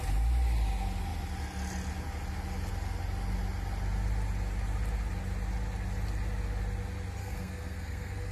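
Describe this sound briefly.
Heavy diesel truck engines of a concrete mixer truck and concrete pump running steadily.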